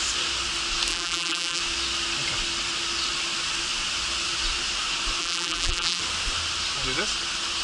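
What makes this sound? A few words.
running water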